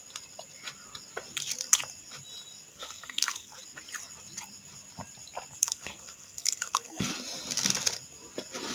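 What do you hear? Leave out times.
Crunchy cardamom-flavoured biscuits being bitten and chewed: a stream of faint, crisp crunches and clicks.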